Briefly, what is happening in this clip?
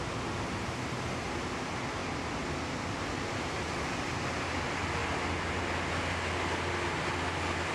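Bombardier Innovia Monorail 300 train running on its elevated concrete guideway: a steady rumble of rubber tyres and motor hum.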